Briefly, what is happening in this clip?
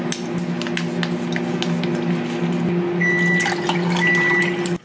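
Coffee poured from a carton over ice cubes in a tall glass.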